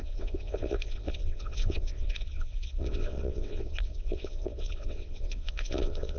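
Water bubbling and gurgling, with many small irregular pops over a steady low rumble.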